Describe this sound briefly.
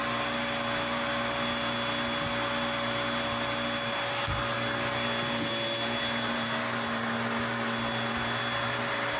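Stick vacuum cleaner running steadily with a constant whine while its powered floor head is pushed over a hard floor.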